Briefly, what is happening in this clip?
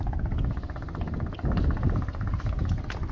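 A boat's engine running with a steady low rumble, with men's voices faintly talking now and then.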